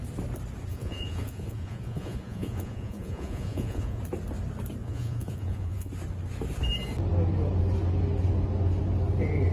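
Footsteps on a hard floor, about two a second, over a low steady hum. The steps stop about six and a half seconds in, and a louder steady low hum carries on.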